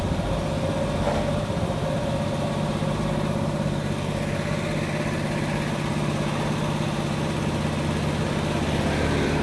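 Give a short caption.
Pressure washer motor running with a steady hum at a motorcycle wash.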